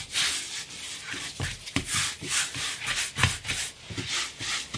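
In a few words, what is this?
dough handling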